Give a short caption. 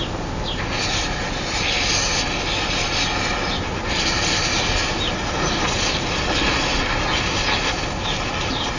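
Gas-oxygen brazing torch hissing faintly, its level swelling and fading, as it heats a copper refrigerator filter-drier to melt solder into the joint.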